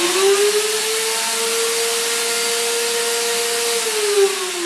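DNA Super Blender's 1,500-watt, 3-horsepower motor running with an empty jug: a whine that rises as it spins up, holds steady, then falls about four seconds in as it is switched off and winds down. It starts up smoothly.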